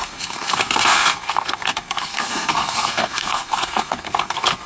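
Hard plastic centre-console and cup-holder trim of a BMW E39 clicking, knocking and rustling as it is handled and worked loose by hand: an irregular run of light knocks.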